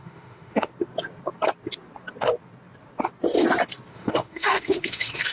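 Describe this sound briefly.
Close-miked eating sounds.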